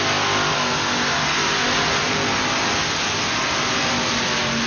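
Modified pulling tractor's big racing engine running flat out at steady high revs as it drags the weight-transfer sled down the track.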